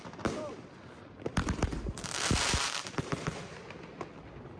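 Fireworks going off: scattered sharp bangs of shots bursting, with a dense burst of crackling about two and a half seconds in that dies away, then only a few faint pops near the end.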